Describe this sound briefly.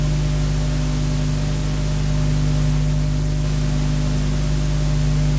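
Steady electrical mains hum with hiss on the audio of a satellite TV test feed, with no programme sound.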